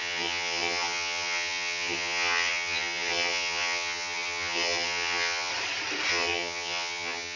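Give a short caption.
Marinated beef pieces sizzling in hot oil with fried onions in a cooking pot while being stirred.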